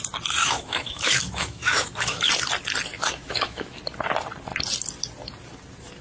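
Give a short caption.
Close-miked crunchy bites and chewing of breaded fried chicken nuggets.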